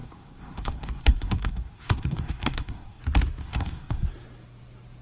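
Typing on a computer keyboard: keys clicking in several quick bursts with short pauses between them, stopping about four seconds in.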